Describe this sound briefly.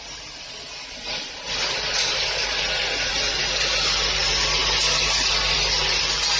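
Automatic flip-top cap closing machine running.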